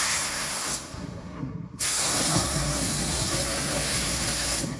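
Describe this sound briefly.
Spray gun of an automatic door painting machine hissing as it atomizes paint with compressed air.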